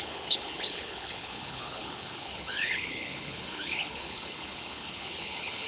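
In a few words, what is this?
animal calls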